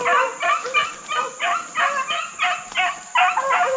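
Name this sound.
hound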